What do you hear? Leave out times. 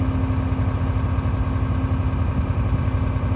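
2013 Mack GU713 tri-axle dump truck's diesel engine running steadily as the dump body is raised on its hydraulic hoist.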